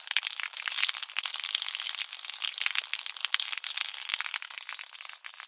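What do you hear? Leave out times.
Water from a garden hose spraying onto concrete: a high, hissing spatter of many tiny irregular splashes.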